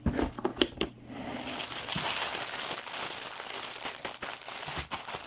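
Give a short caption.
Clear plastic packaging bag crinkling continuously as it is handled. Later it thins out to scattered taps and clicks of hard plastic toy parts and a case latch.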